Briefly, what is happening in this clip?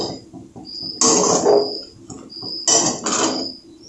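Flat spatula scraping and tossing stir-fried noodles in an aluminium kadhai, in several short bursts of scraping strokes.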